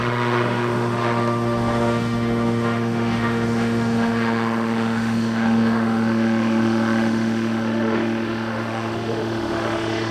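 AutoGyro Calidus autogyro in flight, its four-cylinder Rotax pusher engine and propeller running in a steady drone, the pitch sagging slightly near the end.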